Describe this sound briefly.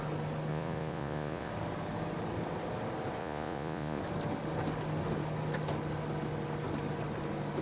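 A car driving along an unpaved forest road: engine running.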